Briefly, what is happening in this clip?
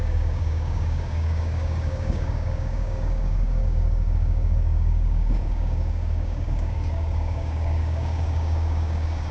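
Class 142 Pacer diesel railbus pulling away and moving off down the line.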